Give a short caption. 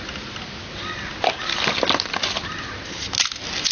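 Brittle dry shells of ripe tamarind pods cracking and snapping as they are broken open and peeled by hand. The cracks are many, sharp and irregular, with shell pieces crunching.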